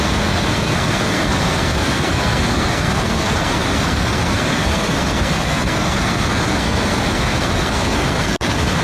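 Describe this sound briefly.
Large waterfall: a steady, even rush of heavy water pouring over a rim and crashing into a gorge.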